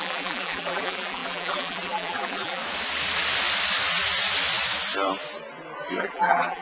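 Hot spring water falling in a small cascade over a stone overflow, a steady rushing hiss that swells and then stops sharply about five seconds in. Brief voices follow.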